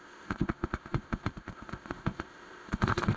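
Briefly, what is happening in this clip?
A bike-mounted camera and its mount rattling and knocking as the bicycle rides over rough road: dense, irregular clattering knocks in bursts.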